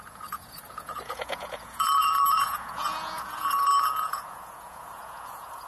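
Goat bleating: a loud call about one and a half seconds in, a shorter wavering call just after, and a second loud call about three and a half seconds in.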